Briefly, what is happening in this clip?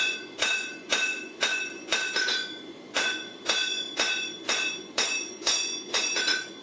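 Hand hammer striking hot wootz steel on an anvil.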